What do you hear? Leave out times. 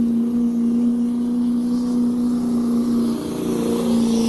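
Pickup truck engine held at high revs under full load while pulling a weight-transfer sled.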